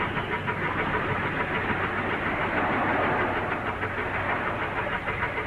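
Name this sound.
boat engine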